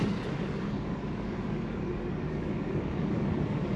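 Steady engine and road noise inside the cabin of a moving Mitsubishi Xpander taxi: a low, even rumble and hum.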